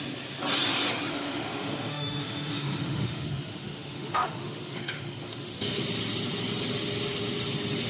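CNC double-head aluminium profile cutting saw running, a steady machine hum with a brief burst of hiss about half a second in and a short sharp sound near the middle.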